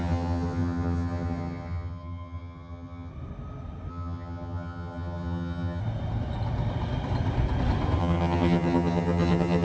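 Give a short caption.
Bombardier TVR rubber-tyred guided tram-bus passing by, its electric traction drive whining in rising and falling tones over the rumble of its tyres and street traffic.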